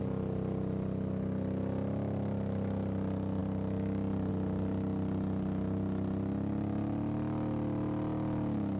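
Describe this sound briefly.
Off-road vehicle engine running under way on a trail.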